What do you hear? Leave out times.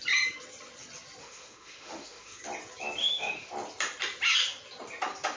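Javan myna (jalak kebo) singing in bouts of fast repeated chattering notes mixed with whistled tones.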